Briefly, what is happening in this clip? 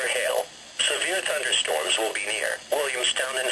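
Speech from a weather radio: a broadcast voice reading a severe thunderstorm warning, in phrases with short pauses.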